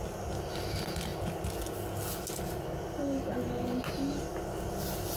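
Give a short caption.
Small clicks and taps of a precision screwdriver working the screws and plastic midframe of a phone being taken apart.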